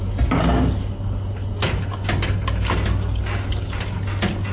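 Carrot-cooking water with diced carrots poured into a pot of tuna stew, splashing and trickling. The loudest pour comes just under a second in, followed by scattered smaller splashes.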